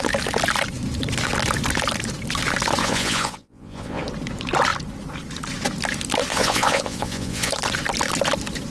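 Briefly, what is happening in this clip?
Soaked red dirt crumbled by hand in a tub of water: irregular sloshing and splashing as wet lumps are squeezed, broken and dropped back into the water.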